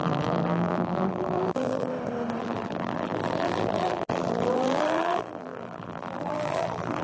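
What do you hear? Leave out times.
Drift cars' engines revving hard, their pitch repeatedly swooping up and down as the cars slide around the circuit.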